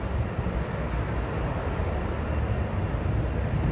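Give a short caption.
Airbus A330 jet engines at takeoff power, a low rumble growing steadily louder as the airliner rolls down the runway.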